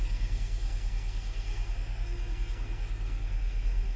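Small fishing boat's engine running steadily at low speed, a loud, even low hum.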